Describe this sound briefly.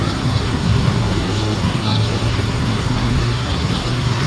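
Outdoor town ambience: a steady low background hum with small birds giving short, high chirps scattered throughout.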